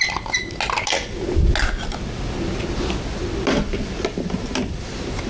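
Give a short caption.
Small plastic toy kitchen pieces (cups, pot and lid, spoons and spatulas) being picked up, set down and hung on a rail: scattered light plastic clicks, taps and clatters.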